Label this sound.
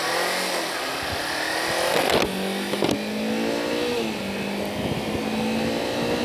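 motorcycle engine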